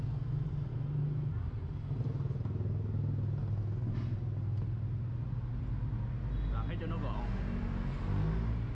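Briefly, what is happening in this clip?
Steady road traffic rumbling past.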